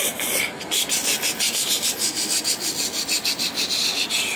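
Toy spider scuffed and rubbed by hand across a fabric surface: a quick, rhythmic scratching of several strokes a second that stops near the end.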